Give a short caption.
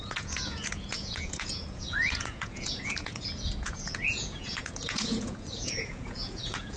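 A flock of house crows calling while feeding.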